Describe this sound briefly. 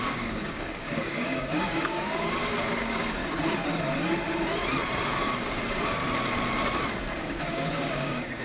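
Traxxas E-Maxx electric RC monster truck driving hard over grass, its motors and drivetrain whining up and down in pitch with the throttle.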